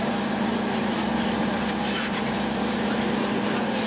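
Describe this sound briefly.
A steady engine drone with a strong low hum and no change in pitch, with faint voices underneath.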